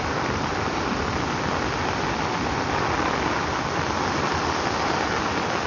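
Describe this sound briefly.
Heavy rain falling steadily.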